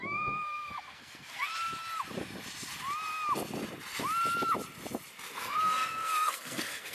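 A woman screaming as she rides a snow tube down a steep snow slide: about six held, high-pitched cries, each under a second long and roughly a second apart, over a steady rushing noise.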